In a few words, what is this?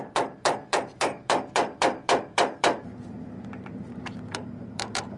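tapping tool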